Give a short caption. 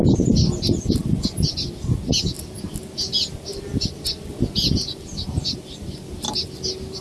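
Small birds chirping repeatedly, with soft rustles and light taps as masking tape is peeled off a chisel handle.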